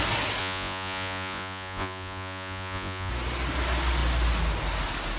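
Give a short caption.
Cars passing on a wet road, their tyres hissing on the wet surface.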